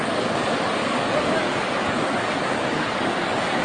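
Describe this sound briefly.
Abbey Falls, a waterfall: a steady, unbroken rush of falling water.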